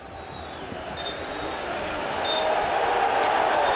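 Football match ambience in an empty stadium fading in and growing steadily louder, a broad noise of voices from the bench and pitch. A referee's whistle sounds faintly and briefly, about a second in and again about two and a half seconds in.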